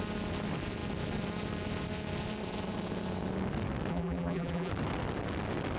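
Steady buzzing hum of a multirotor drone's motors and propellers, picked up by the camera on board.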